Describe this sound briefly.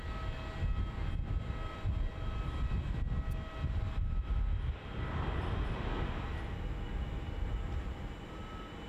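Airbus A320-family jet airliner engines on the runway.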